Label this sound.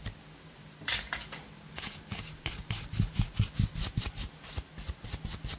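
eyeshadow crushing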